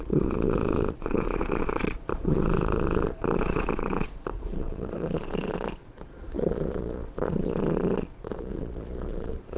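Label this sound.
cat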